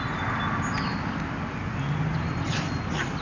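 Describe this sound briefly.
Outdoor pond-side ambience: a steady low rumble.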